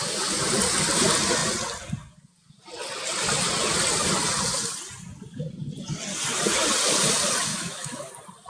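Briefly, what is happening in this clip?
Small sea waves washing in and drawing back.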